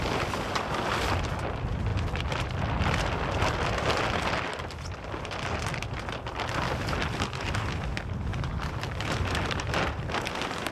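Large sheet of clear plastic sheeting crackling and rustling as it is pulled and spread over a raised garden bed, over a low rumble. It eases off near the end.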